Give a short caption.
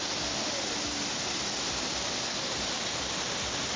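Small waterfall pouring into a rock pool: a steady, loud rush of falling water.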